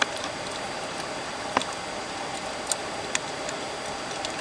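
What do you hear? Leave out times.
Underwater ambience recorded with the camera submerged over a reef.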